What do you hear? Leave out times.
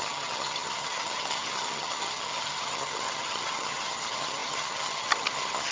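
Kitchen faucet running steadily into a stainless-steel sink as a cat drinks from the stream.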